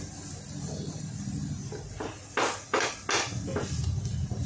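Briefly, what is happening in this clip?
Fingers patting and pressing soft thalipeeth dough flat on a non-stick tawa.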